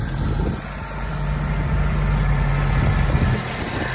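Corvus Terrain diesel utility vehicle's engine idling steadily.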